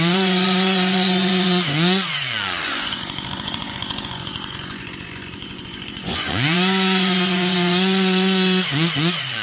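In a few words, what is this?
chainsaw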